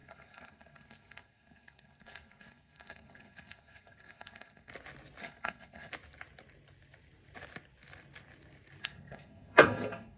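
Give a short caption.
Plastic wrap crinkling as a round of queso fresco is crumbled out of it into a pan, heard as faint, scattered small crackles.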